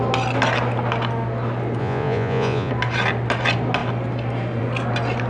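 Metal spoon and fork scraping and clinking against a plate as food is scooped up, in a few short clusters of clinks, over a steady low hum.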